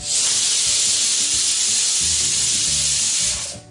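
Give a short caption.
Dry papery skin being rubbed and torn off shallots by hand. Quick crackling rustles come first.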